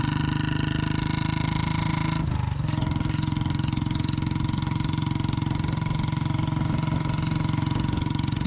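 Royal Enfield single-cylinder motorcycle running along the road, its exhaust beating steadily out of a chrome silencer, with a brief dip about two and a half seconds in.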